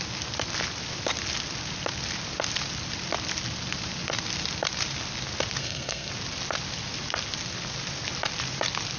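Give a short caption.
A hammerstone striking a flat stone held in the hand, as in flint knapping. The strikes are sharp, irregular clacks.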